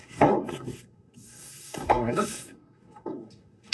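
Large sheets of printing paper rustling and crackling as they are handled on the bed of a proof press, with a sharp knock near the start and another near the end. The printer is slipping extra paper under the sheet to raise the printing pressure.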